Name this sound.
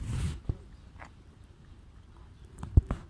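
clicks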